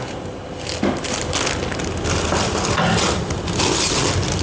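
Clear plastic wrapping crinkling as a teak table panel is handled and pulled from its bag, with a few sharp knocks of wood, about a second and three seconds in.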